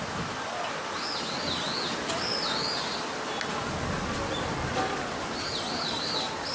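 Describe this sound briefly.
A bird calling repeatedly: groups of short, wavering high chirps, over a steady outdoor background hiss.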